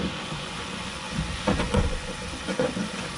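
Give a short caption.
Hand-cranked can opener working around the lid of a metal can.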